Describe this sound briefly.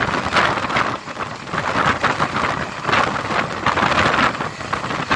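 Passenger train running at speed, heard from a coach window: a steady, dense rushing rattle of wheels on the rails and air past the coach, rising and falling in loudness.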